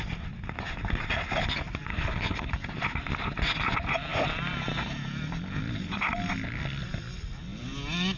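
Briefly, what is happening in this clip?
KTM 250 two-stroke motocross bike passing on the track.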